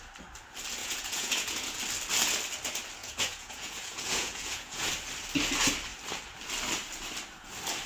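Irregular rustling and crinkling of clear plastic clothing packaging and gift-wrapping paper as a packed shirt is handled and unwrapped.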